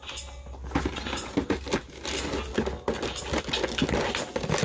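Cardboard action-figure box being handled and turned over in the hands: scattered rustles, crinkles and light taps and scrapes of the packaging, picking up after the first second or so.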